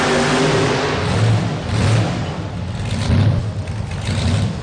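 Supercharged engine of a Dodge Rampage two-wheel-drive pulling truck running hard, then coming off the throttle about a second in and settling into a lumpy, uneven idle at the end of its pull.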